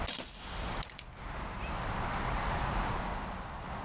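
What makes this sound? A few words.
BB pistol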